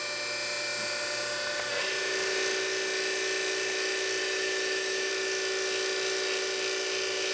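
Electric-hydraulic pump of a Kurt KH-60 hose crimper running steadily as the ram drives the dies closed on a hydraulic hose fitting; its note drops about one and a half seconds in and then holds.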